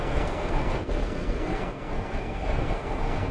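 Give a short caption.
Motorcycle running at a steady cruising speed, with wind rushing over the rider's microphone as a loud, low, even noise and a faint steady engine tone under it.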